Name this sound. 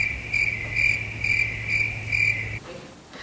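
chirping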